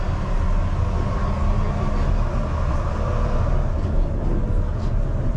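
Inside a Port Liner car, a rubber-tyred automated people mover running at steady speed on its elevated guideway: a steady low rumble with a faint, even whine over it.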